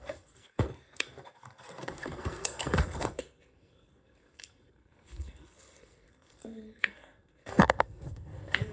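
Cardboard takeout boxes being handled and closed: scattered clicks, rustling and knocks of cardboard, loudest about seven and a half seconds in.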